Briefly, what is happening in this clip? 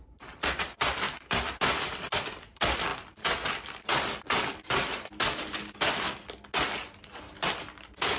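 A large Lego set's cardboard box being opened with a box cutter and handled, with rustling and knocks.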